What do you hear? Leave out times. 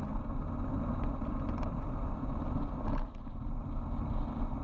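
1981 Suzuki GS450L's parallel-twin engine running under way, in several short cut segments.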